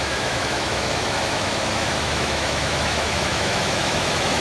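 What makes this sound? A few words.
car engine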